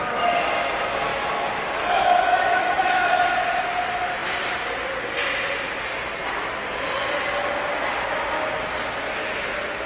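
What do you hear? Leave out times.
Echoing ice-rink sound during a youth hockey game: a steady hum from the arena, with scattered shouts from players and spectators and the clicks and scrapes of sticks, skates and puck on the ice.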